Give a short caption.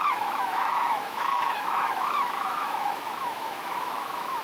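A flock of sandhill cranes calling, a continuous chorus of many overlapping calls.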